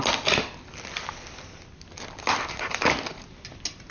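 Plastic wrapping on a package crinkling and tearing as it is slit open with a utility knife, in a few short scratchy bursts.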